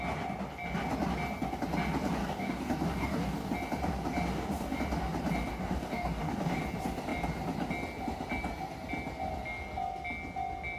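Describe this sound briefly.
Japanese level-crossing warning bell dinging steadily and evenly while a Tobu Skytree Line commuter train runs past.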